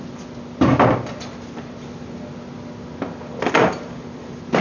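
Plastic infant car seat being handled and set down onto a metal-tube stroller frame: a knock about half a second in, then two sharper knocks in the last two seconds as the seat lands on the frame.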